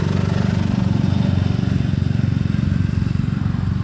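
Small single-cylinder four-stroke engine, a 79cc Power Fist OHV swapped into an Arctic Cat Kitty Cat kids' snowmobile, running steadily under way and slowly fading as the sled moves off. A short high call begins right at the end.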